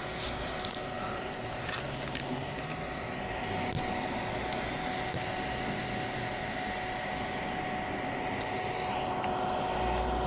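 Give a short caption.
Steady hum of a running thermoelectric mini fridge, its cooling fan whirring.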